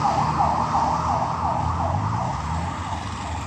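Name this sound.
fire engine siren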